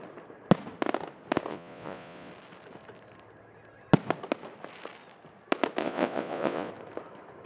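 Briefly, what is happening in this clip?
Fireworks display: rapid volleys of bangs and pops as shells go off in the sky, many in quick succession.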